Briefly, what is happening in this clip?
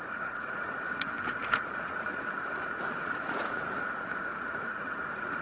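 Wind and tyre-on-tarmac noise picked up by a Drift HD170 Stealth action camera riding on a road bike during a descent, a steady rush with a steady high hum in it. A few sharp knocks from bumps in the road break through, and the noise slowly gets quieter.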